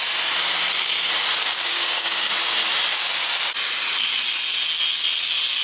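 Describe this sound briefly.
Angle grinder grinding the steel of an old sawmill blade: a continuous hissing grind of disc on metal.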